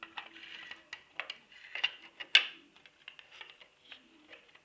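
Small clicks, taps and rustling from handling small plastic light parts, with one sharper click about two and a half seconds in.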